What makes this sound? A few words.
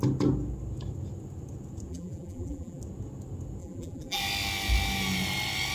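rotary tool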